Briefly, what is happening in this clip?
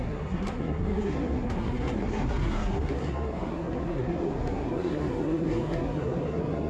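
Scania L94UB single-deck bus running, heard from inside the passenger saloon.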